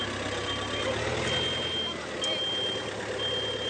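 A tractor's reverse alarm beeping about once a second, over the Yanmar 1160 SR turbo's diesel engine running steadily.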